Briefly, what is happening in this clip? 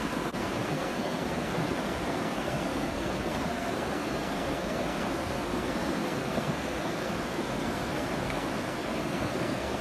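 Fast-flowing river rushing over rocks: a steady, unbroken roar of water.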